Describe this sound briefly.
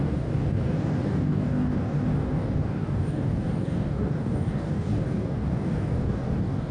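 City traffic ambience: a steady low rumble of road vehicles, even in level throughout, with no single event standing out.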